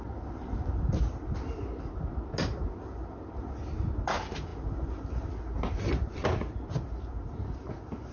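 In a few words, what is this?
handling knocks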